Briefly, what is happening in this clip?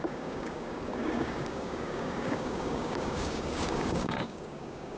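A honeybee colony buzzing steadily at an open wooden hive, with scattered sharp wooden knocks and clunks as the hive boxes, frames and cover are handled and the hive is closed.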